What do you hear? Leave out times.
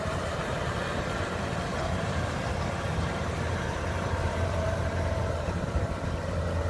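Kubota DC-105X combine harvester's diesel engine and machinery running as it cuts rice, a steady low hum that grows louder as the machine comes close.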